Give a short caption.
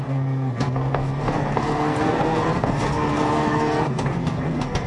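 Citroën rally car's engine heard from inside the cabin, driven hard on a stage. It rises in pitch again and again under acceleration and drops back at each gearchange or lift, with short knocks and rattles mixed in.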